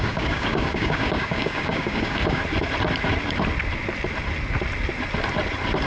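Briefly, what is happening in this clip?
Riding noise picked up by a bicycle-mounted camera: a dense, irregular rattle of clicks and knocks from the bike and camera mount as it rolls over the road, over a steady rolling hiss.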